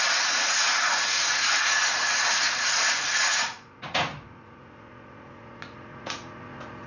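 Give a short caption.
Compressed-air blow gun blasting air into a brake caliper to clean out its bores.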